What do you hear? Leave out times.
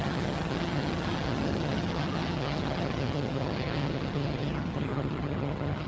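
Polaris Switchback Assault snowmobile's two-stroke engine running steadily while the sled is ridden along a packed trail.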